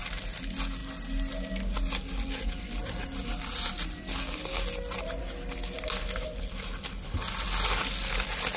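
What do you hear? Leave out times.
Bubble wrap and a plastic sleeve crinkling and rustling as a package is unwrapped by hand, with a few sharper crackles.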